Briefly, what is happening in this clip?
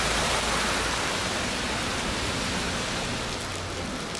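Heavy rain and rushing storm floodwater: a steady hiss of water that swells and eases in loudness.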